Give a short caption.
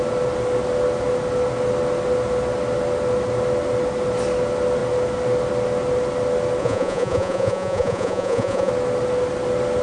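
Steady hum: one unchanging tone with fainter higher tones above it, over a faint hiss.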